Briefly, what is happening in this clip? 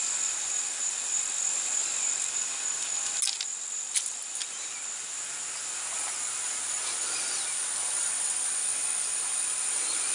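Insects chirring in a steady high tone.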